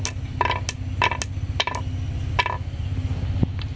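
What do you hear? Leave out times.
Marbles rolling down carved wooden zigzag tracks with a steady low rumble.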